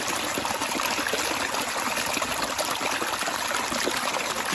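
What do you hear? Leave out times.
Fast, shallow stream water rushing steadily around a wading black bear.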